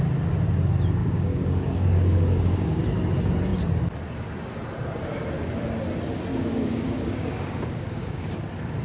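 A steady low engine hum that cuts off suddenly about four seconds in, leaving a busy street background.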